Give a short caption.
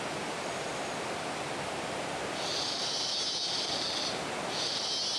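Rainforest background with a steady rushing hiss.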